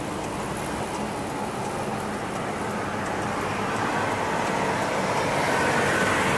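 Road and wind noise from a car driving on a bridge, a steady rush that grows gradually louder.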